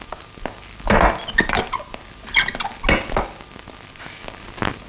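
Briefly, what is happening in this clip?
Eight or so sharp knocks and thuds at irregular gaps, some in quick pairs.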